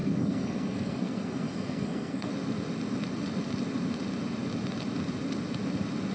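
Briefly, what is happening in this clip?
Steady rumbling hiss of an old recording's surface noise.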